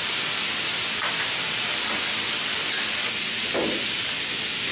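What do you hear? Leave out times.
A handful of light clicks and knocks as hands handle the metal valve plate and housing of a Hydra-Cell H25 pump, over a steady hiss.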